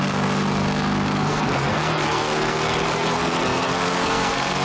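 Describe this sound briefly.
Turbocharged air-cooled VW Beetle flat-four engine pulling through the gears, heard from inside the cabin.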